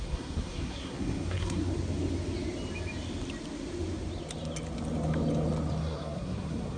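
Low wind rumble on the microphone, with a few sharp clicks and a catfish splashing at the surface as it is reeled in and lifted from the water.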